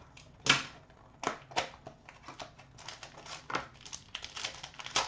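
A small cardboard pack box of trading cards being slit open and the cards pulled out and handled: sharp cardboard snaps and clicks, the loudest about half a second in, with papery rustling of the cards in the second half.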